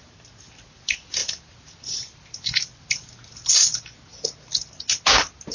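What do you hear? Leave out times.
Scattered crisp crunches and crackles of breaded fried fish being picked apart and eaten, close to the microphone.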